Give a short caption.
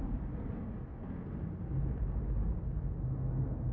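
A steady low rumbling noise with no tune or beat, heaviest in the bass and slowly swelling and easing.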